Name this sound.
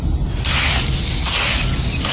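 rasping strokes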